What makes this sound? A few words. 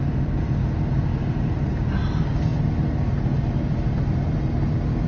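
rumble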